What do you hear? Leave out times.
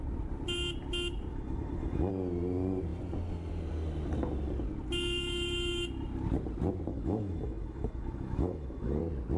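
Kawasaki Z900 inline-four engine revving up and down while riding, its pitch rising and falling repeatedly.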